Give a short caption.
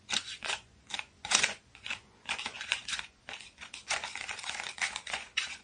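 Thin plastic candy-kit packets crinkling and crackling as they are handled and emptied.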